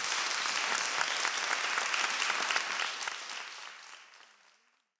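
Audience applauding, a steady dense clapping that fades away over the last couple of seconds into silence.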